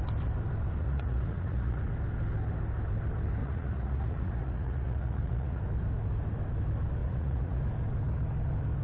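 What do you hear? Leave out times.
Massey Ferguson 165's 3.5-litre four-cylinder diesel engine idling steadily, heard up close.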